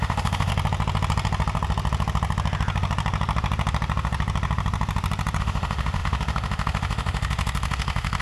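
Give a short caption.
Farm tractor engine working hard under load as it drags a weight-transfer pulling sled down the track: a steady, deep engine drone with rapid firing pulses, gradually getting fainter.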